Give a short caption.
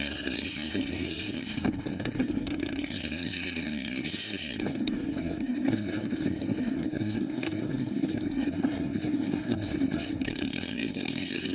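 Rumble of a mountain bike rolling fast over a dirt singletrack with wind rushing over the action camera's microphone.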